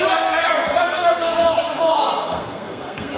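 A basketball being dribbled on a hardwood court in a large, echoing gym, with players' voices calling out over it.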